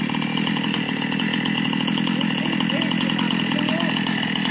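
Chainsaw engine running at a steady speed, without revving up or down.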